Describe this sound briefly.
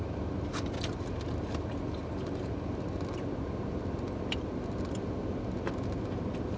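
Person eating fried fish by hand from a takeout container: chewing and mouth clicks with paper rustling, over the steady low hum of a car interior.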